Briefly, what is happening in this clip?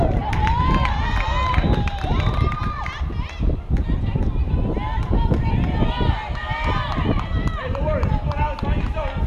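Several high-pitched voices shouting and chanting in long, drawn-out calls across a softball field, over a steady low rumble.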